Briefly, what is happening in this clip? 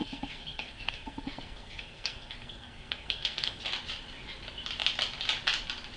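Paper sachet of baking powder crinkling and rustling as it is tipped and shaken over a plastic mixing bowl.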